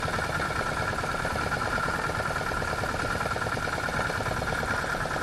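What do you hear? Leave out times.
An engine idling faintly and steadily, with a fast, even pulse.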